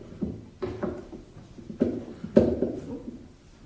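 Microphone being adjusted on its stand: a handful of short handling knocks and rubs, the loudest about two and a half seconds in.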